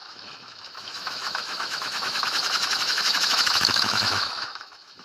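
Large wooden kolecer (Sundanese wind-driven propeller on a pole) spinning in the wind. Its blades make a fast, rapid chopping whir that swells, dips about four and a half seconds in, and then picks up again.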